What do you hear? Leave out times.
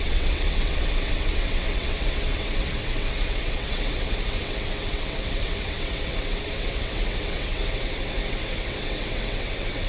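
GMC Acadia V6 engine idling steadily, a constant low hum with hiss. The engine has a mild misfire on cylinder 1.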